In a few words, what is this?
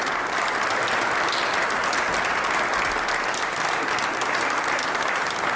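applause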